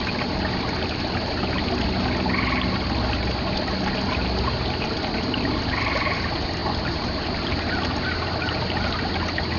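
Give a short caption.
Shallow creek water trickling steadily.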